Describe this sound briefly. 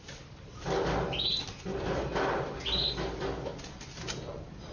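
A caged pied starling (jalak suren) flapping its wings and scrabbling about the cage.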